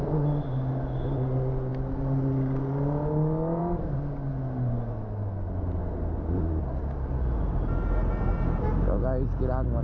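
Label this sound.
motorcycle engine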